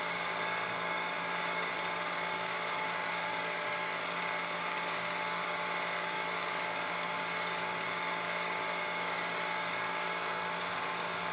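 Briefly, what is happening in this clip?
Home-movie film projector running: a steady mechanical whir with no change in pitch or loudness.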